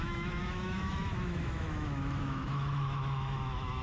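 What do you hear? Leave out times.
Racing go-kart engine under hard use.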